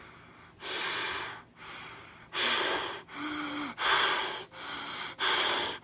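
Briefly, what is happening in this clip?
A person breathing heavily.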